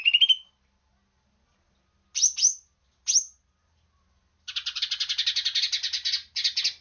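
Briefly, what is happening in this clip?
Female lesser green leafbird (cucak ijo mini) calling in a chatty way: repeated short, sharp chirps, some rising quickly in pitch.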